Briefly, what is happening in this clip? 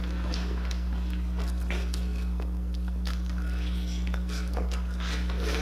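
Chewing and wet smacking from eating sauce-covered spicy chicken wings by hand, with scattered short clicks and smacks over a steady low hum.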